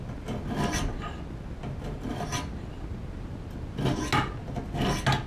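Sharpening stones rasping in short strokes along the edge of a Gerber multi-tool knife blade in a guided rod sharpening rig, polishing the edge. Near the end, two louder strokes each end in a sharp knock.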